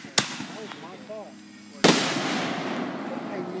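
Fireworks going off: two sharp bangs less than half a second apart, then about two seconds in a louder burst followed by a long hiss that slowly fades.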